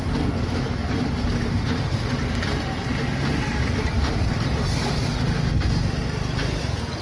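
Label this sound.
hoof knife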